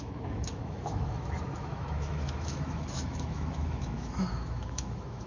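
Irregular crackling and light clicks of a protective plastic film being peeled off a stainless steel badge.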